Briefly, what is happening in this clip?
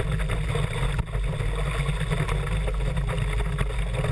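Motorboat engine running under way, a steady low drone.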